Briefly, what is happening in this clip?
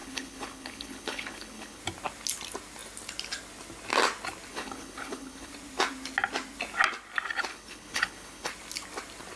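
Close-miked eating sounds: wet chewing, lip smacks and sharp mouth clicks as a person chews soy-marinated raw salmon and noodles. A faint steady hum sits underneath.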